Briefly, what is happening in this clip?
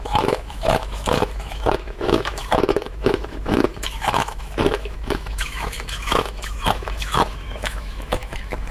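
Hard clear ice being bitten and chewed close to a clip-on microphone.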